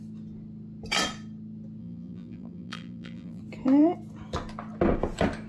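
Kitchen clatter from handling a small slow cooker while pouring its contents into a cheesecloth-lined glass measuring jug: one sharp, ringing clank about a second in, then a few knocks near the end as the slow cooker is set down. A steady low hum runs underneath.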